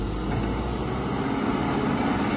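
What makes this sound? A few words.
backhoe loader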